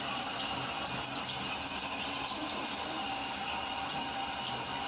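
Shower running: a steady spray of water falling in a shower stall, with a sharper click just before the end.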